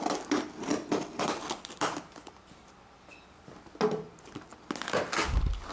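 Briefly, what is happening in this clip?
Cardboard shipping box being opened: packing tape cut and pulled off, with many short scrapes, crinkling and tearing sounds.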